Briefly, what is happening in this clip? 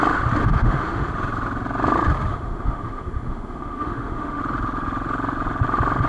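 Dirt bike engine running on a rough trail, its note swelling and easing with the throttle. Occasional knocks and thumps come from the bike over the rough ground.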